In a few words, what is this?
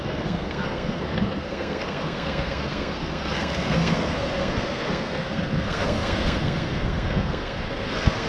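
ocean waves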